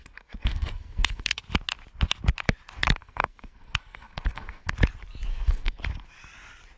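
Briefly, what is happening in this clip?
Seawater splashing and slapping around a surfboard and against a waterproof camera housing, with wind on the microphone: a dense run of sharp crackles and knocks over a low rumble.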